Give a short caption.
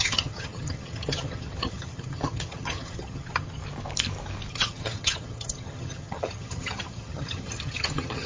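Close-up eating sounds of people chewing food eaten by hand, with many short, sharp clicks and crackles scattered throughout.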